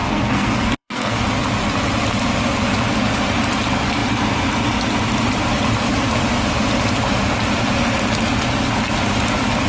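Pot of mung bean soup with sweet potato leaves boiling, bubbling and popping steadily over a low steady hum. The sound cuts out briefly about half a second in.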